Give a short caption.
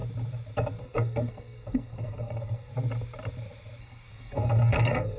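Road traffic on a wet road: a steady low hum that swells and fades, with several sharp knocks at irregular intervals.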